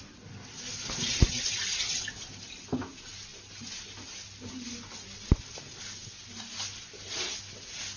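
Hands being washed under a running tap, water splashing into a sink, louder for a second or so about a second in. Two short, sharp clicks about one and five seconds in.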